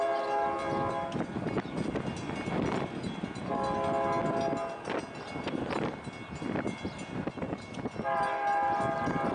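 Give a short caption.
Diesel locomotive's multi-chime air horn sounding a series of blasts, mostly long with one short, from a train approaching on the line. Under the later blasts the rumble of the oncoming train builds.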